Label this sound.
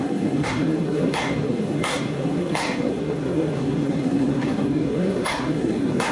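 forge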